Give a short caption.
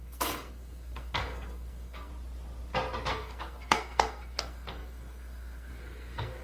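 Scattered light clicks and clacks, a dozen or so at irregular intervals, from a hair flat iron being handled as its plates open and close on sections of hair.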